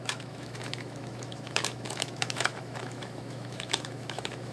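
Clear plastic packaging bag crinkling and crackling in the hands in scattered, irregular bursts as a toothpick is dug out of it, over a low steady hum.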